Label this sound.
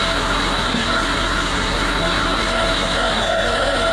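tractor engine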